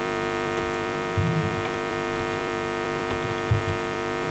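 Steady electrical mains hum with many overtones, picked up by the recording microphone. A few faint soft keyboard taps come through it as a line of code is typed.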